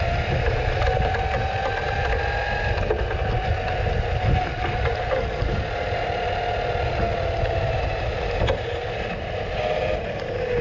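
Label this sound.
RC car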